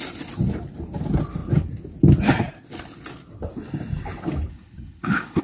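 Handline being hauled in hand over hand: soft rustles and scrapes of line and hands, with one sharp knock a little over one and a half seconds in.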